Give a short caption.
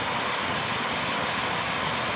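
Handheld gas torch burning with a steady hiss as it preheats the aluminum seat-tube joint of a bike frame before welding.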